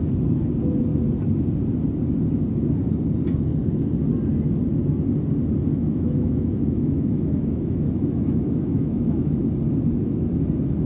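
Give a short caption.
Airliner cabin noise in flight: a loud, steady, unchanging low rumble.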